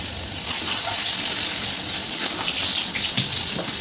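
Peeled boiled eggs frying in hot oil in a steel kadhai: a steady sizzle with crackling, as more eggs are dropped into the oil.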